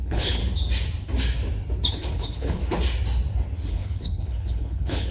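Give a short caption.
Boxing sparring: gloved punches land in quick irregular strikes while shoes shuffle and squeak briefly on the gym floor, over a steady low hum.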